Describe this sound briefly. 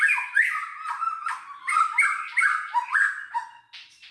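White-rumped shama (murai batu) singing a long run of varied, fast whistled and chattering phrases, broken by short pauses.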